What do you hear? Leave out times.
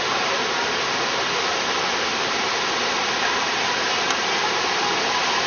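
Steady, unbroken rush of falling water from Niagara's Horseshoe Falls.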